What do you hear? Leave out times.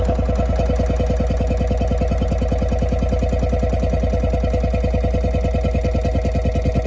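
Vintage single-cylinder stationary diesel engine running steadily with an even exhaust beat. It is loud close to the exhaust pipe.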